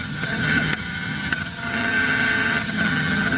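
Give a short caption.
Yamaha sport quad's single-cylinder four-stroke engine under way, its pitch climbing and dropping again and again as it accelerates and shifts through the gears, with a steady high whine and rushing noise over it.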